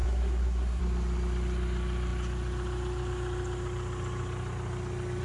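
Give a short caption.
Manitou MSI 30 forklift's engine idling steadily at an unchanging pitch.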